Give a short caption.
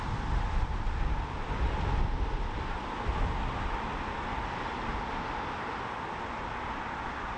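Road traffic on a multi-lane highway, a steady noise of passing cars.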